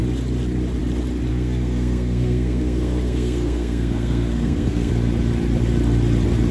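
Motorboat's outboard engine running steadily as a low, even hum.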